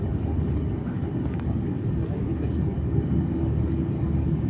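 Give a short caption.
Steady cabin rumble of a jet airliner taxiing, its engines running at low power.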